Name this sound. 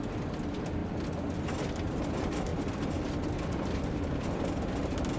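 motorhome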